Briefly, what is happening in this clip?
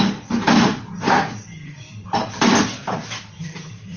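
Wooden beehive frames knocking and clattering as they are lifted out of a hive box and handled, about ten irregular knocks.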